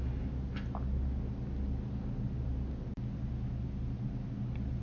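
Steady low rumble of background noise, with a faint short rustle about a second in.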